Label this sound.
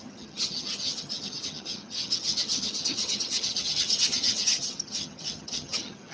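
paintbrush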